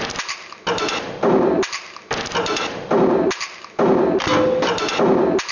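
Rhythmic sound collage of everyday objects being knocked and handled: thuds, knocks and clicking mechanism sounds repeating in a steady beat of about two hits a second.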